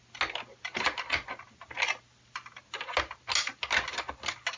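Irregular plastic clicks and knocks as small Playmobil figures are handled and pushed into the cab of a plastic toy truck, a string of light taps with a few louder knocks.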